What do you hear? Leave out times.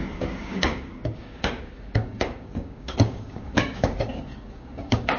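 Hand hammers striking a freshly cast iron lathe bed to break the sand mould off it.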